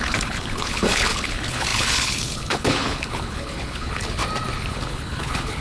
Chethalloor, Kerala, Indien - Cricket being played next to an ancient indian bath
A dry grass field, boys playing cricket, chanting songs from the nearby Shiva- and Kali Temple, a motorbike starting and driving through the playground, a man and than later a women pass by the path in which i am recording next to. When I turn around there is a huge rectangle basin with stairs leading down towards the water on one side and a washing house for women to hide themselves while bathing. Two women washing there clothes besides the washing house.